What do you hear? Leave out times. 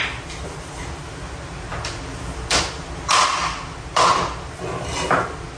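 Mallet knocking laminate floor planks together to seat their joints.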